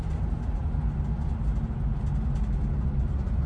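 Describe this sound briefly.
Steady low rumble of traffic and tyres in a road tunnel.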